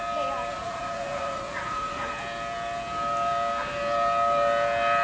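Outdoor tornado warning siren sounding a steady tone in the distance, growing louder about four seconds in.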